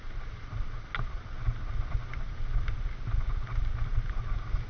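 Wind and riding rumble buffeting the microphone of a helmet-mounted camera on a mountain bike riding a dirt forest trail, with small rattles and a sharp click about a second in.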